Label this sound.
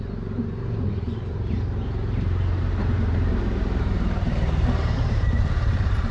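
motorcycle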